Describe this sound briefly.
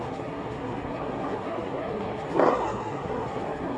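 Steady rumble of city traffic.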